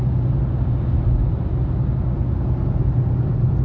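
Steady low rumble of road and engine noise heard inside the cabin of a moving car.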